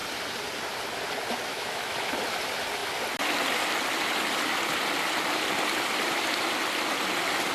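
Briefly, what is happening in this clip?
Stream water running over rocks in a small cascade.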